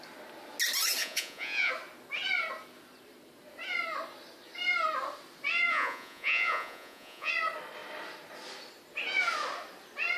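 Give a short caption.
A kitten mewing over and over, about a dozen short high calls that rise and fall in pitch.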